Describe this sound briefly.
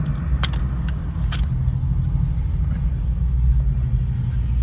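Folding pocket-knife blade whittling a cedar carving: a run of short, crisp cuts and scrapes as slivers are shaved off the wood, over a low steady rumble.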